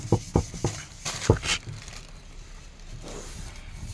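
Steel-wool scrubber rubbing over a bare metal motorcycle fuel tank in quick strokes, scouring off leftover paint after paint remover. There are several short scrapes in the first second, then one longer, louder scrape about one and a half seconds in, and quieter rubbing after that.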